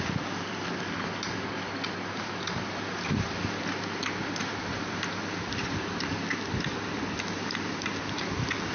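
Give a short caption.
A 32-day-old Lhasa apso puppy suckling from a feeding bottle.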